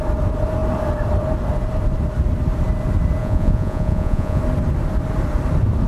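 Embraer E175's twin GE CF34 turbofan engines running at low power as the jet lines up for takeoff: a steady whine over a deep rumble.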